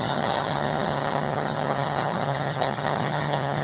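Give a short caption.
A fire truck's diesel engine runs steadily at a low hum under a dense, even rushing noise, with a few scattered knocks.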